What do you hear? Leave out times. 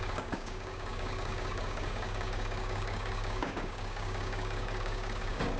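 Tractor engine running steadily while the front-end loader tips sawdust out of its raised bucket, with a handful of sharp knocks along the way.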